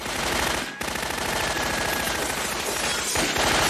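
Rapid, sustained machine-gun fire, broken by two brief pauses, one about a second in and one near the end.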